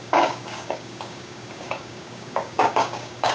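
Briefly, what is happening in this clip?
Squeezed plastic glue bottle sputtering out glue and air from its nozzle in short, faint squirts at uneven intervals.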